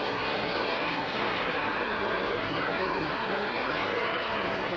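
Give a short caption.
Jet airliner engines giving a steady, continuous rushing noise.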